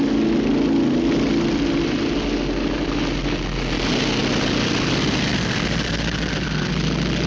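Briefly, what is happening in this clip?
Spirit of St. Louis's Wright Whirlwind nine-cylinder radial engine running at full throttle for takeoff.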